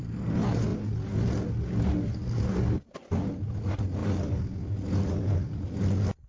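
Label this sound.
lawn mower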